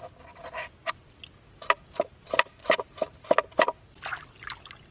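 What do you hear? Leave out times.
A kitchen knife knocking on a wooden cutting board as fish flesh is cut: scattered taps.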